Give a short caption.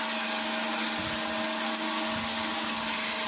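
Surface grinder running with flood coolant, its wheel grinding the face of a hydraulic gear pump housing: a steady machine hum under a hiss of grinding and coolant spray. The worn pump housing face is being resurfaced.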